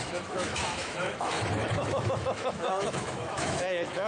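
A bowling ball crashes into tenpins near the start, a short clatter of pins, followed by voices in a bowling alley.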